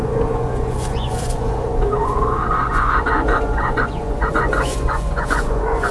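Easter Egger hen clucking softly on the nest, with the hay of the nest box rustling as she shifts about. From about two seconds in, the clucks come as a run of short broken calls. She is settling in before laying an egg.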